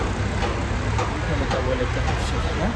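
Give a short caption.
Low conversational voices over a steady low background rumble.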